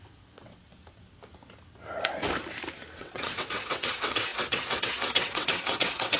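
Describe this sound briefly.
Hand trigger spray bottle squeezed over and over, spraying Spray Nine cleaner-degreaser to saturate the dirty blower wheel of a ductless mini-split indoor unit.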